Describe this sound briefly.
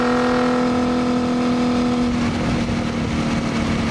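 2019 Royal Enfield Continental GT 650's parallel-twin engine running through a Diablo full exhaust under acceleration.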